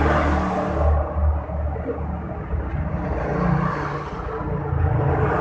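A motor vehicle engine running, its level swelling and easing over a few seconds.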